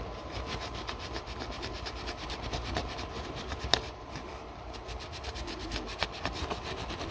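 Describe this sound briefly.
A paper towel wetted with isopropyl alcohol is scrubbed back and forth over an ESC circuit board, a steady fast scratchy rubbing as thermal paste is wiped off.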